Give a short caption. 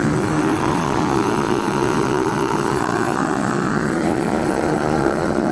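13-horsepower engine-driven high-pressure sewer jetter running steadily at full pressure, with the hiss of water blasting from a double-barrel jetting nozzle inside a 100 mm rainwater pipe and spraying up out of the drain box.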